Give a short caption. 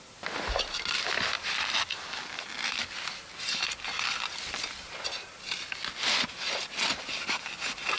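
Small folding shovel scraping and chopping into dry, gritty soil, tunnelling the connecting air channel between the two holes of a Dakota fire hole.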